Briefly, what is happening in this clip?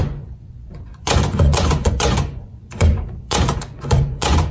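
1963 Hermes 3000 manual typewriter typing an alignment test of alternating lowercase h and shifted H. Its type bars strike in quick clusters separated by short pauses.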